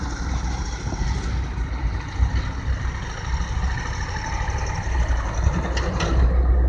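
Street traffic with a steady low engine rumble, and a car driving past close by, growing louder and peaking about five and a half to six and a half seconds in.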